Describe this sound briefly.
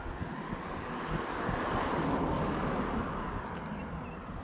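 A car passing on the road.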